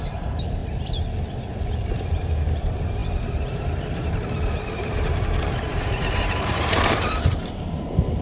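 Outdoor ambience: a steady low rumble of wind on the microphone, with birds chirping, and a short rush of noise about six and a half seconds in.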